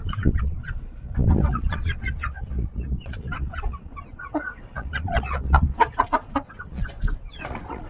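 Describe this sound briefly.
A flock of young mixed-breed chickens clucking and calling in many short, overlapping calls, with a few stretches of low rumble.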